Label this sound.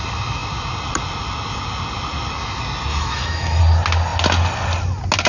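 heat gun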